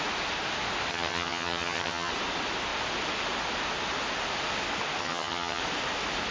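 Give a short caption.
Flash flood in a normally dry desert arroyo: fast, muddy floodwater roaring steadily down the channel.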